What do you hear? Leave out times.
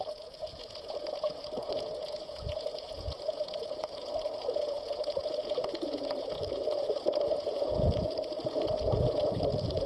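Underwater recording.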